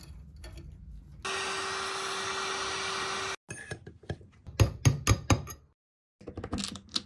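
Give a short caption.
Workshop sounds of parts being worked on, in short abrupt snippets: clicks, knocks, rattling and scraping, with two brief bursts of a steady small power tool that start and stop suddenly.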